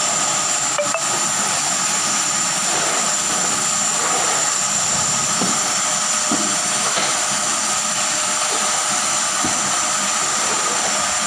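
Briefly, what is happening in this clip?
Drum-type canister vacuum cleaner switched on.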